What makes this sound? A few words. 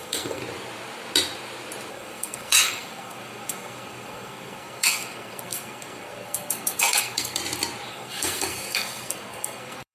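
spatula on pot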